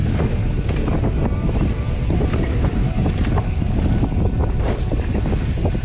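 Mountain bike rolling fast down a rough dirt trail, its tyres, chain and frame clattering in constant small knocks over the bumps, under loud wind buffeting the camera's microphone.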